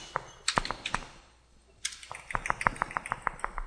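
Computer keyboard keys being typed: a few scattered keystrokes, a short pause, then a quick, even run of about a dozen key presses in the second half.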